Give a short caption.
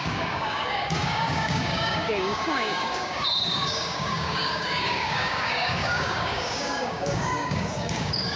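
Volleyball being played in an echoing gym: ball hits and thuds over a constant murmur of spectators talking and calling out.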